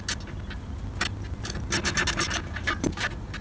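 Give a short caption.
Small hand ratchet clicking in several short runs of rapid clicks as the bolts holding an exhaust deflector to a small mower engine are tightened.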